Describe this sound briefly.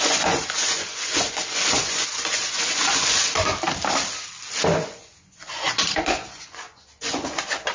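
Plastic packaging bags crinkling and cardboard rustling as vacuum parts are unpacked, in irregular bursts with short pauses, with a few sharp knocks of hard plastic parts being handled.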